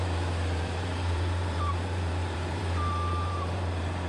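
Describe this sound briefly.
Bobcat S185 skid-steer loader's diesel engine running steadily at high throttle while manoeuvring under the weight of a heavy boulder raised in its forks.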